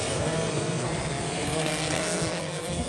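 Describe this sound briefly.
A pack of racing pasolas (small scooter-type motorbikes) at full throttle on a dirt track, several engines whining at different pitches that rise and fall over each other.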